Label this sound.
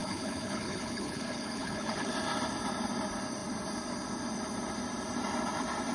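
propane torch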